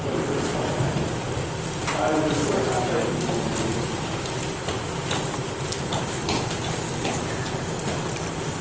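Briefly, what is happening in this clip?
Room sound of people moving about a church sanctuary: faint murmured voices, shuffling and scattered small clicks and knocks.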